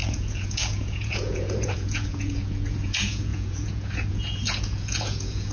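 A cat eating from a small plastic cup held in a hand: quiet, irregular licking and chewing clicks.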